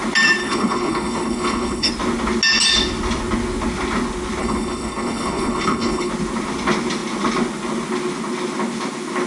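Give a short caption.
Kitchenware being handled: a few scattered clinks and knocks of pots, plates and utensils.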